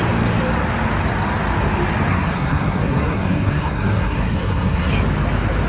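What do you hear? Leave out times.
Steady road traffic noise, with the low, even hum of vehicle engines running.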